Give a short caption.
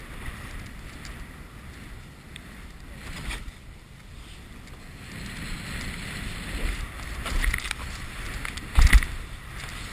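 Snowboard sliding and carving through powder snow.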